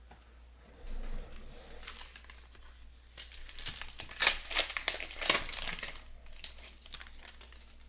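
A trading-card pack wrapper being torn open and crinkled by hand. It starts about a second in, with the densest run of ripping and crinkling in the middle, then tails off.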